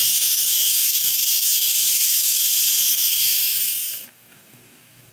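Instant Pot pressure-release valve venting steam after pressure cooking, a loud steady hiss that fades out quickly about three and a half seconds in once the pressure is let off.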